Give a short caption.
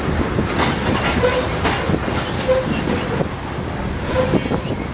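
Freight train covered hopper cars rolling past close by: a steady rumble of steel wheels on the rails, with irregular clicks and clacks and brief squeaks.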